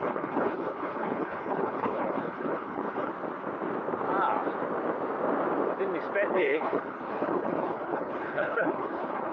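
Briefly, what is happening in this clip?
Wind buffeting the microphone of a camera riding on a moving bicycle, over a steady rumble of tyres on tarmac, with frequent irregular knocks and rattles from the ride.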